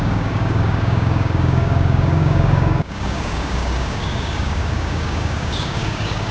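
Steady low outdoor rumble that drops off abruptly about three seconds in, with a few short, high bird chirps near the end.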